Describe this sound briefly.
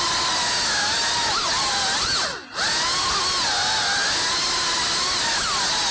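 FPV quadcopter's brushless motors whining loudly, the pitch rising and falling with throttle.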